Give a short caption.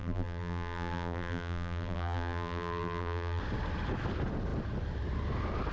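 Wind buffeting an action-camera microphone in a steady gusty roar, over a constant low rumble. Faint wavering tones come and go higher up.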